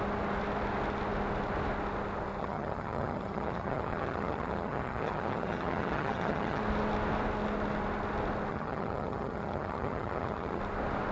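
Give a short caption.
Steady hum of a flying wing's motor and propeller, picked up by the action camera on board, under heavy rushing wind noise on the microphone.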